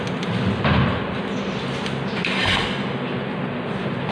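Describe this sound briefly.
Light knocks of craft materials being handled on a tabletop.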